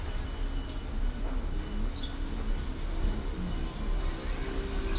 Jianguo Rd., 台中市, Taiwan - Walking on the road
Walking on the streets, Traffic Sound
Taichung City, Taiwan